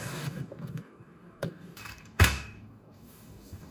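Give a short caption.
Slide paper trimmer cutting a photo card.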